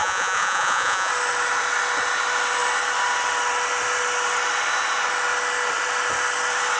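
Cordless trim router in a plunge base running at full speed while routing a hinge recess into a timber door edge along a hinge jig. A steady high whine over the noise of the bit cutting wood.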